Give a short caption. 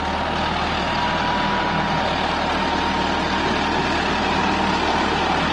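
Massey Ferguson 385 tractor's four-cylinder diesel engine running steadily while pulling a soil-loaded trolley.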